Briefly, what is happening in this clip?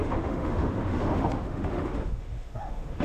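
Wind rushing over the microphone and tyres rumbling over a dirt trail as a mountain bike descends at speed, with the bike rattling and knocking over bumps.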